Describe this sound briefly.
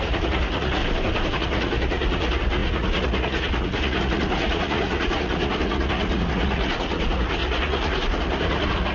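South African Class 19D steam locomotive working a passenger train past.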